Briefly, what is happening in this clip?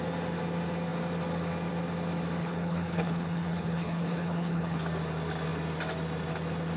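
Diesel engine of a Komatsu PC450 excavator running steadily with a constant hum while it swings and loads.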